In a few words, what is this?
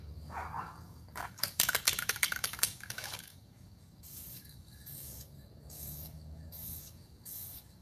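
spray can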